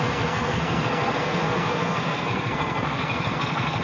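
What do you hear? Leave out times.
Single-cylinder horizontal diesel engine of a công nông farm tractor running steadily as it drives, a fast, even chugging.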